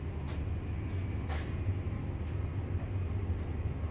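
Steady low rumble of an ICE high-speed train running at speed, heard from inside the carriage, with a couple of faint brief rustles early on.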